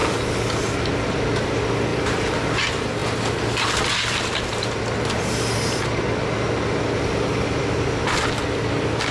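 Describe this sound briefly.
Takeuchi TB2150 excavator's diesel engine running steadily under load as its arm tears into a house roof, with repeated bursts of wood cracking, splintering and crunching several times over.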